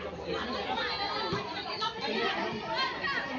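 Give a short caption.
Voices of players and onlookers chattering and calling out over one another.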